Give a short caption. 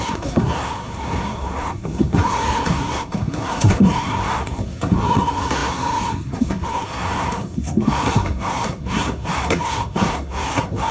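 Steel lapping bar with lapping compound being worked back and forth inside the scope rings: repeated gritty rubbing strokes, with metal scraping on metal.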